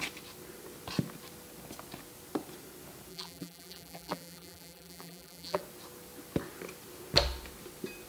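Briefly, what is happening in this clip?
Flour being poured slowly from a plastic canister into a bowl.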